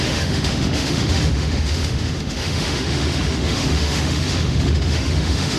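Heavy rain pelting a car's windshield and roof, heard from inside the moving car, over a steady low rumble of tyres and engine on the wet highway.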